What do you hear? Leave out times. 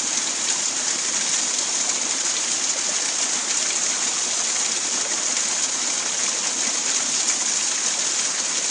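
The Schwarzwasser river's water flowing over rocks: a steady, even rushing hiss with little low rumble.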